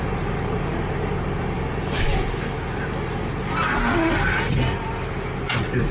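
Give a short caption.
Diesel railcar idling at a standstill, a steady low hum in the cab.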